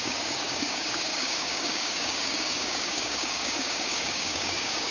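Small rocky stream running, an even, steady rush of water over stones.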